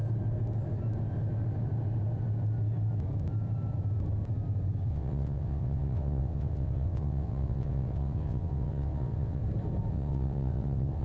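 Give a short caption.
Zurich VBZ tram heard from inside just behind the driver's cab while running along the track: a steady low hum with rolling noise and a faint whine.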